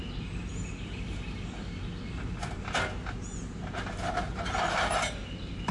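Clanks and rattles of a camp stove being handled and set up: scattered metallic knocks, busiest from about two and a half to four and a half seconds in.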